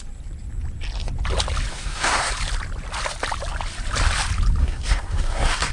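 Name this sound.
footsteps in water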